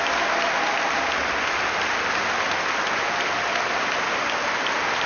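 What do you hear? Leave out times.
A large audience applauding steadily.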